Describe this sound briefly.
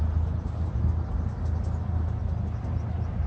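Engine of a small fishing boat running steadily, a low hum.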